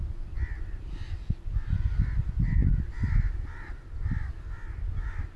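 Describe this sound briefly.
Crows cawing repeatedly over a low rumble.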